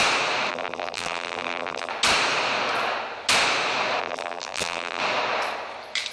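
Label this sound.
pistol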